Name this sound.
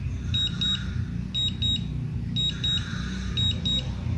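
drone controller beep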